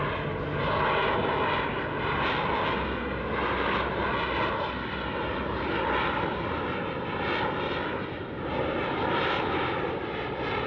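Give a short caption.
CF-18 Hornet's twin General Electric F404 turbofan engines running at high power through a slow, nose-high high-alpha pass. The jet noise is loud and continuous, its tone slowly wavering and shifting as the aircraft moves across the sky.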